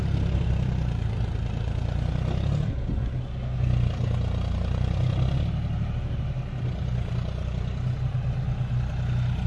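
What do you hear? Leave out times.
John Deere 5105 tractor's three-cylinder diesel engine running steadily under load while pulling a fully loaded soil trolley.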